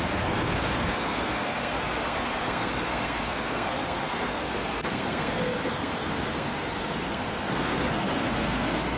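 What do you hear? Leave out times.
Steady rushing noise of a swollen river in flood, its fast, churning brown current running high.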